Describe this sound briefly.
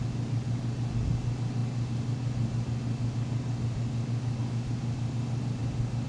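Steady whir of cooling fans with a constant low hum, from an amplifier test bench while an amp is run on a dyno load toward clipping.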